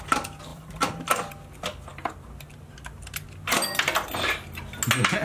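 Hand tools working on an engine's water pump bolts: irregular metallic clicks and clinks of a wrench or ratchet, busiest about three and a half seconds in, over a low steady hum.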